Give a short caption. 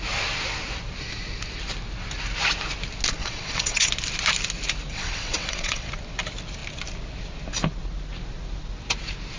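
Thin dry sticks scraping, clicking and snapping as they are pushed into a small wood cooking fire, over a low hiss.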